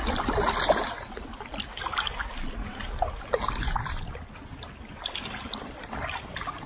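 Water splashing and dripping from a double-bladed paddle as it dips and lifts beside a small paddled boat, a few strokes in all, with a steady low wind rumble underneath.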